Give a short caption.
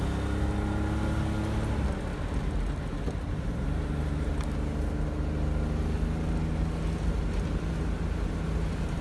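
1973 Porsche 911T's air-cooled flat-six engine pulling on the road at around 3,000 rpm, heard from the driver's seat.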